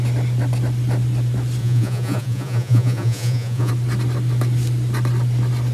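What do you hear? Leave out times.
A pen writing on a sheet of paper laid on a tabletop, a run of short, faint scratching strokes. Under it runs a steady low hum.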